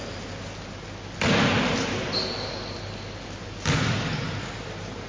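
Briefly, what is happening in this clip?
Basketball bouncing on a wooden gym floor.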